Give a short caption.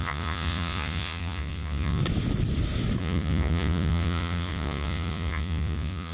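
Wind buffeting the microphone of a camera moving fast downhill on a skier, a loud, steady low rumble, mixed with the scrape of travel over groomed snow.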